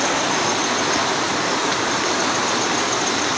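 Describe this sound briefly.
Steady rush of running water, like a mountain stream, an even hiss with no breaks or changes.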